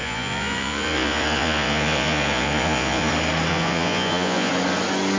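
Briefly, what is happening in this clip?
Small brushless electric motor spinning a propeller.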